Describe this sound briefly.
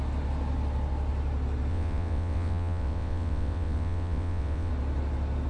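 Scania G tractor unit's engine idling, a steady low drone.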